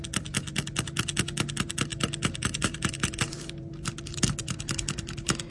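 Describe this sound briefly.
Ballpoint pen drawn in quick short strokes over metal craft tape against a card edge, pressing in border lines.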